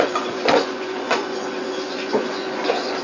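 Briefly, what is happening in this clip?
Plastic clicks and knocks from a Mercedes W169 instrument cluster's plastic housing being unscrewed and prised apart with a screwdriver.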